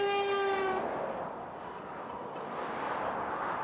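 A passing lorry's air horn sounding one long steady blast that cuts off about a second in, honked in support of the waving protester. Motorway traffic noise runs on after it.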